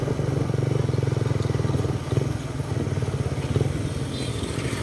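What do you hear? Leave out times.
Motorcycle engine running steadily at cruising speed, heard from a moving motorcycle, with a steady rush of wind and road noise.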